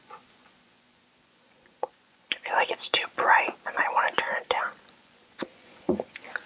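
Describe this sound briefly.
Soft whispering mixed with the rustling, scraping and clicking of a thin plastic tray of mini mochi ice cream being opened and handled close to the microphone, in irregular bursts with quiet gaps between.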